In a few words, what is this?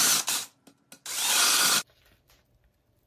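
power drill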